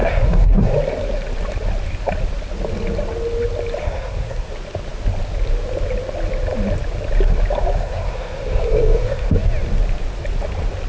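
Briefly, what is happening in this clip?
Muffled underwater sound from an action camera in its waterproof housing at the sea surface: a low water rumble.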